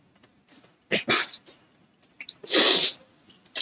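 A man sneezes once, about three seconds in, after a couple of short breaths.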